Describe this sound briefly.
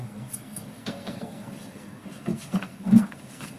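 Handling noise at a desk.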